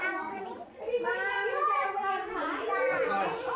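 Young children chattering and calling out, with adult voices among them; the voices dip briefly about half a second in.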